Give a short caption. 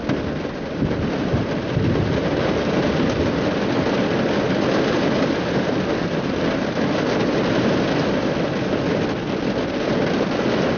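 Hard rain drumming steadily on a roof, a dense even patter.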